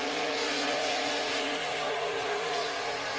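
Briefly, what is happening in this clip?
Mud bog truck's engine revving hard.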